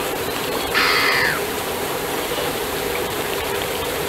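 A bird's harsh call, twice: once at the very start and again about a second in, the second call falling slightly in pitch.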